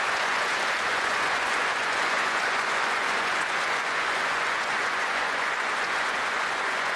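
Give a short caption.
Large audience applauding.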